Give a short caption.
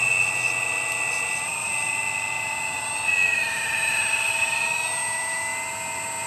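Radio-controlled model excavator's motors whining steadily as it digs and swings its arm. The pitch sags briefly every so often, with a few faint clicks.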